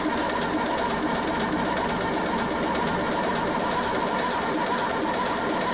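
Westerbeke 40 marine diesel engine being started: a steady, fast, rhythmic mechanical sound that cuts off suddenly near the end.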